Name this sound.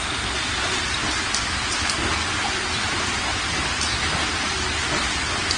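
floodwater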